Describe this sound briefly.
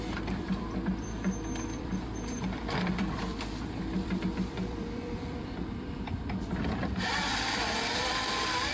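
CAT 311F excavator's diesel engine running under load while its grapple saw grabs and drags brush, with branches snapping and crackling over and over.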